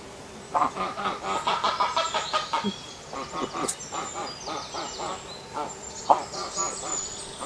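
Domestic geese calling in short, repeated honks, starting about half a second in and going on in quick runs.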